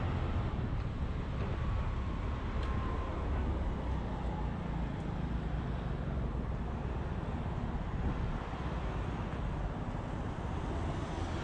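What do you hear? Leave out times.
City road traffic: cars and other motor vehicles passing in a steady wash of traffic noise.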